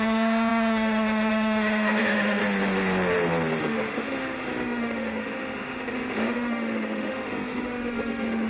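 Honda NSR mini bike's two-stroke engine holding a steady high pitch, then falling away as the throttle is closed and the bike slows. It settles into a lower, uneven running, with one short blip of the throttle a little past halfway.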